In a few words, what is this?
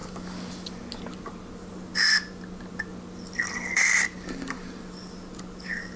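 room tone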